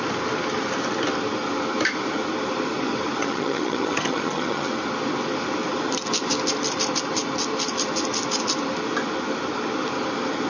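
A pepper mill grinding over the sauce pot, a quick run of dry ratcheting clicks about eight a second for roughly two and a half seconds, past the middle of the clip. Before it come a couple of single sharp clicks over a steady background hiss.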